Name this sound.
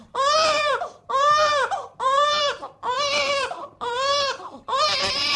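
baby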